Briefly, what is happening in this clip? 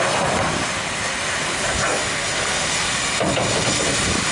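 Steam locomotive hissing steadily while being coaled.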